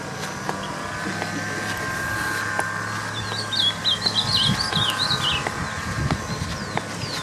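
Wild birds chirping, with a quick run of rising and falling chirped notes starting about two and a half seconds in and lasting a couple of seconds. Low rustling thumps come in the second half.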